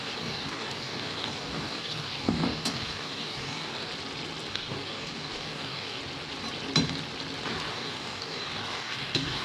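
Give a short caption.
Mutton liver adobo sizzling steadily in a pan, simmering in a little of its own sauce, stirred with a slotted spatula that clicks against the pan now and then.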